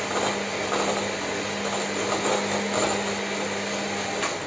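Bosch electric hand mixer running steadily, its beaters whisking a banana and cream mixture in a glass bowl, with a constant motor hum; it stops right at the end.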